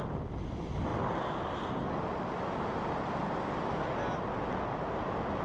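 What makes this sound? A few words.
wind noise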